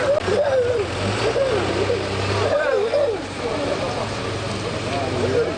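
A man speaking loudly into a microphone, his words unclear, over a steady low hum from an idling engine.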